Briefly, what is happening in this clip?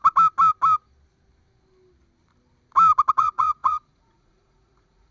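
Zebra dove (perkutut) singing.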